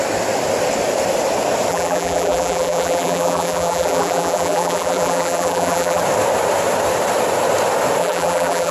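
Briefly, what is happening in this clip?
Rushing creek water running high and fast over shallow riffles, a steady rush.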